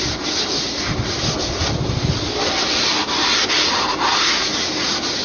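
Blue paper workshop towel rubbed round and round inside a honed cylinder bore of a V8 engine block, a continuous scratchy wiping as the honing residue is cleaned off the cylinder wall.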